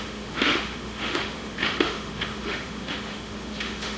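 Crunchy sourdough pretzel bites being chewed: a run of short, irregular crunches, the loudest about two seconds in.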